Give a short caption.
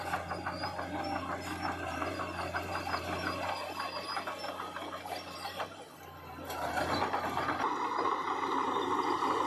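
Heavy diesel construction machinery running.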